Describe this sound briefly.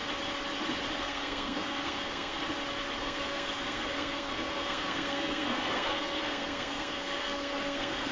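JR 701 series 5500 subseries electric train running, heard from inside the car.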